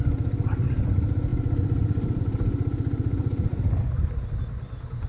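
Motorcycle engine running while riding, its low pulsing steady at first and easing off about four seconds in.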